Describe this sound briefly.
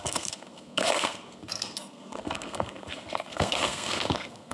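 Kitchen handling noises: knocks and clinks as a ceramic mug and other things are picked up and set down on a stone countertop, with bursts of rustling in between.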